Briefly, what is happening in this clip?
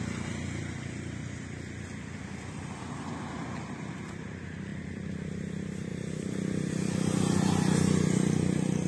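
Motor traffic on a paved road.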